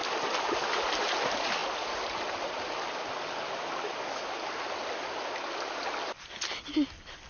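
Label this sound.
river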